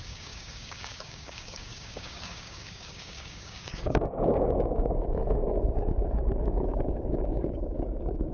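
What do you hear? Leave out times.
Steady hiss of rain falling on a stream's surface, with a few faint drip ticks.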